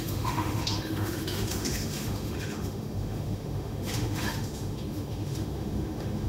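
Water splashing and dripping in a kitchen sink as fish pieces are rinsed by hand, in scattered small splashes.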